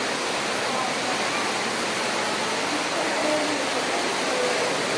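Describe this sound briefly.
Steady rush of Ruby Falls, an underground waterfall pouring into a cave pool.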